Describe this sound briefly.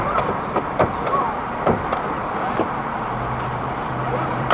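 Car cabin sound.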